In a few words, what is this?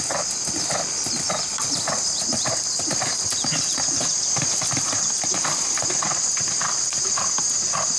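horse hooves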